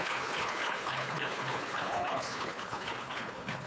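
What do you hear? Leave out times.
Congregation applauding.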